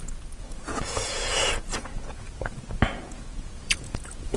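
Close-miked eating sounds: a short hiss about a second in, then a few small mouth clicks and a louder smack near the end as a piece of shrimp nigiri is bitten into.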